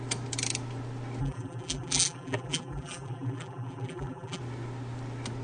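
Ratchet wrench clicking in short, irregular bursts while the brake caliper bolts are loosened, over a steady low hum.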